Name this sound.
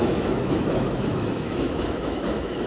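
subway train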